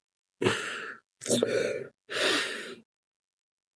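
A man sighing heavily: three long, breathy exhalations in quick succession, starting about half a second in, in grief after a death.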